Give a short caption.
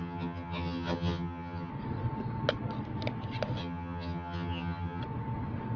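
A metal spoon clicking and scraping against a thin plastic cup, mixed with chewing and mouth sounds as someone eats fruit salad from it. The small clicks come at irregular intervals over a steady faint hum.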